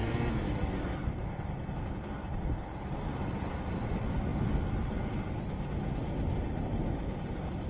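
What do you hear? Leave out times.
Wind and road noise of a vehicle ride through town, a dense low rush.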